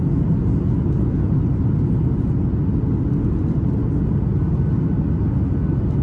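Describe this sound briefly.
Steady, loud low rumble inside the cabin of a Boeing 737-800 on approach with its flaps extended: engine and airflow noise from the CFM56-7B turbofans and airframe, heard from a window seat over the wing.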